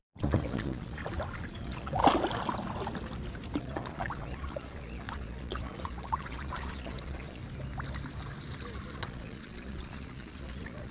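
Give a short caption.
Steady rain falling on a pond and kayaks, with many small drops tapping.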